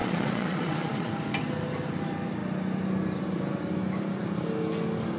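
Steady engine hum over a hiss, like a motor vehicle running nearby, with a single light click about one and a half seconds in.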